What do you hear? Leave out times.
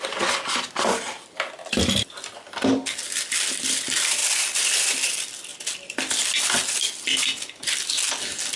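Plastic wrapping bags crinkling and rustling as they are handled and opened.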